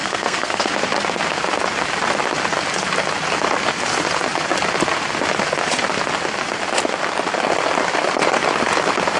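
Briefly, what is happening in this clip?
Steady rain falling, with many individual drops ticking sharply close by.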